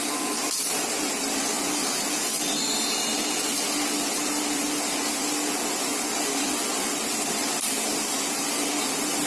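Thin plastic bag crinkling in a sharp snap about half a second in and again near the end, as leafy greens are pulled from it, over a steady background hiss.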